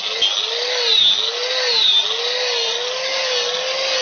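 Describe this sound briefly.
Electric angle grinder with an abrasive disc grinding a steel knife blade.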